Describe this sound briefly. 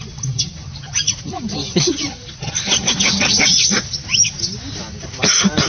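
Macaques giving repeated short, high-pitched screams and squeals in quick bunches.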